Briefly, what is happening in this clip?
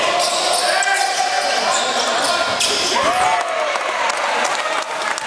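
Live game sound of indoor basketball: a ball bouncing on the wooden court and sneakers squeaking in short rising-and-falling chirps, heard over the echoing noise of voices in a gym.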